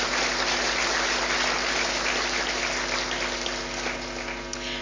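Audience clapping, fairly faint, dying away near the end, over a steady electrical hum.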